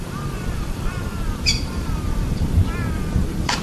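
Small birds chirping in short, repeated arching calls. Near the end come two sharp pops in quick succession: a tennis ball bouncing, then being struck by a racket.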